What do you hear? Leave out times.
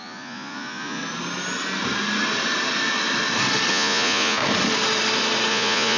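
Robot vacuum starting up.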